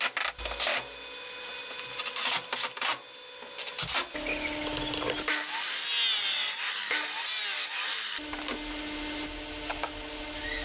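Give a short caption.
Pieces of pallet wood knocking and clattering as they are handled, with rubbing and scraping of wood on a wooden workbench between the knocks.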